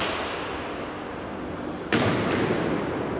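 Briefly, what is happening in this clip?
Indoor hockey play: five sharp cracks at irregular intervals as stick and ball hit each other and the side boards, each ringing out in the hall's long echo.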